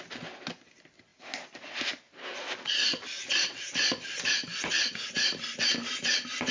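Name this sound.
hand pump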